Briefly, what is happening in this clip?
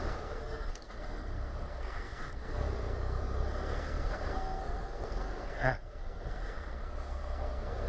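BMW F650GS motorcycle engine running under load through a deep stream ford.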